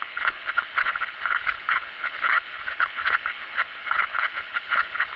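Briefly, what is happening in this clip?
Mountain bike rattling and clattering over a rough, wet trail surface.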